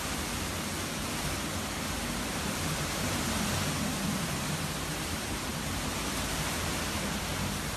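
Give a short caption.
Hurricane-force wind with driving rain blowing steadily and swelling in gusts.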